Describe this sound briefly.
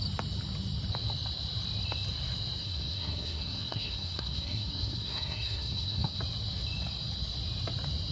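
Steady high-pitched trilling chorus of insects.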